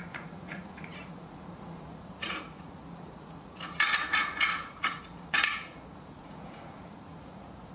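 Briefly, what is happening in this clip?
Small clicks and clatter of plastic and metal parts being handled as a replacement load cell is fitted into a Baratza Esatto scale housing.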